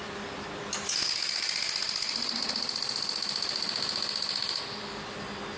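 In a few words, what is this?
laser welder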